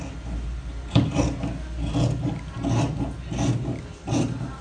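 Fabric scissors cutting through folded cotton fabric in a series of about eight short snips, working around a curved cut.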